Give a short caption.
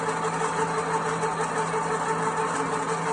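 A 38 mm pillar drilling machine running steadily, its large twist drill boring into a metal workpiece. The sound is an even mechanical hum with a few held tones, unchanging throughout.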